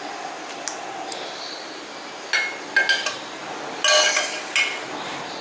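A spoon clinking and tapping against a bowl while curd is scraped off it onto soaked poha: a few short clinks, the loudest about three and a half seconds in.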